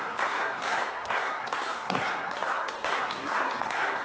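Wrestling crowd clapping in unison, a steady rhythm of about three claps a second.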